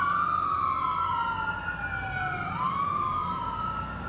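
Ambulance siren in a slow wail: the pitch climbs quickly and then sinks slowly, about twice in these few seconds. It grows fainter as the ambulance drives away.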